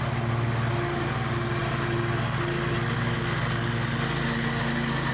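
Scag Freedom Z zero-turn riding mower's engine running steadily as the mower drives across the lawn, mowing.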